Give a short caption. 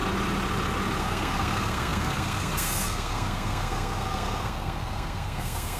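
City bus engine running.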